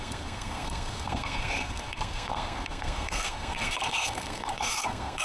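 Wood fire crackling in a fire pit: irregular light crackles and sharper clicks over a low rumble.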